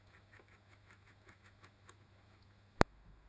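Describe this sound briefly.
Light clicks and scratches of a coiled heating wire and ceramic insulator beads being pressed into the grooves of an electric cooker's ceramic hotplate base.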